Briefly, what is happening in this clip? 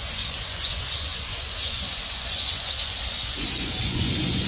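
Autumn field insects such as crickets chirping on and on in a high, evenly pulsing trill.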